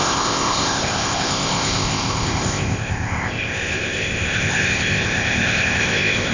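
Steady hiss and low hum of a carpet-cleaning extraction machine running, with a faint high whine joining about halfway through.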